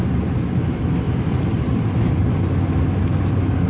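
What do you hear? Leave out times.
A car's engine and road noise heard from inside the cabin while driving.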